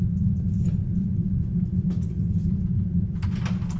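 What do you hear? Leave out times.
A deep, low rumble fades steadily away.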